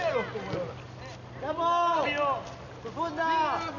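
Shouted speech: a man's voice calling a short word, heard as "¿Cómo?", three times in quick succession, typical of rugby players calling a lineout. A faint steady low hum runs underneath during the first three seconds.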